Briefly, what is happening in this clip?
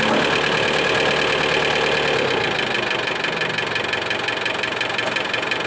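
Cub Cadet 7360SS tractor's 1.7-litre Mitsubishi four-cylinder diesel running as the tractor is driven off a trailer.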